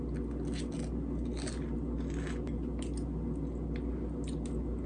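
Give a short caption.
Crunching and chewing of a crispy fried Korean hot dog, in three clusters of bites.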